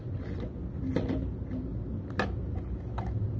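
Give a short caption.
Plastic gelato jars and small items being handled on a metal mesh table.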